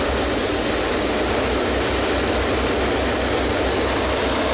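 Chevy 350 small-block V8 idling steadily shortly after starting, with an even low pulsing. It is running with oil pressure up, about 30 psi on the new gauge.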